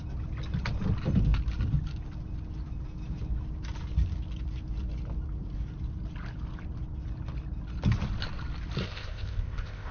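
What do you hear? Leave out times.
Fishing boat on the water while a catfish is fought on a rod and netted: a steady low rumble and a constant hum, with scattered knocks and clatter from handling the rod and landing net.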